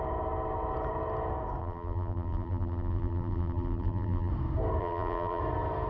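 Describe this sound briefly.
A freight locomotive horn sounds the grade-crossing signal: long, long, short, long blasts.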